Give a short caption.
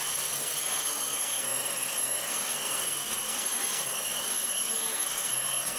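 Dyson DC15 ball upright vacuum cleaner running steadily: a high motor whine over rushing airflow, with a low hum that shifts slightly as it is moved about.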